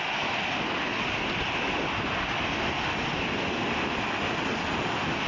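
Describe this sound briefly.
Jet airliner engines running, a loud, steady rushing noise with no rise or fall.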